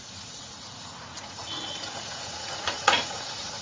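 Puri deep-frying in hot oil in a kadai: a faint, steady sizzle. About three seconds in there are a couple of light clicks, likely the wire strainer touching the pan.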